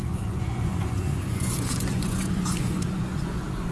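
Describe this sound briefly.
Steady low rumble inside a parked car's cabin.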